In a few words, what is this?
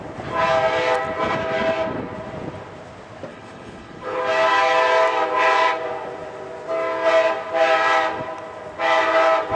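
train horn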